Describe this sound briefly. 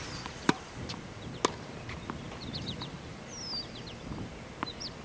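Tennis ball being hit by a racket and bouncing on a hard court.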